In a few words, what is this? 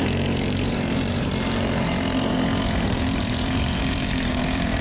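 boat engine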